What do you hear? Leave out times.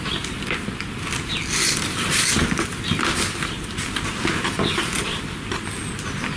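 Torn paper being glued onto a wooden board: a brush scratching and dabbing glue over the paper, paper crinkling and being rubbed flat by hand.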